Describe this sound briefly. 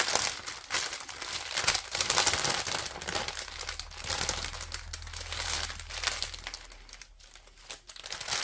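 Small plastic bags of diamond-painting drills crinkling and rustling as they are handled, with irregular sharp crackles throughout.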